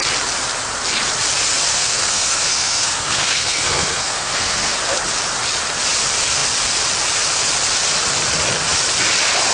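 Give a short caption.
Fire hose nozzle spraying a steady jet of water onto burning debris: a continuous rushing hiss.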